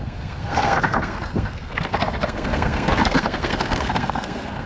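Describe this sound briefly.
Commencal Meta Power 29 electric mountain bike descending rocky dirt singletrack: tyres rolling over dirt and stones and the bike rattling in many short clicks and knocks, over a steady low rumble of wind on the microphone.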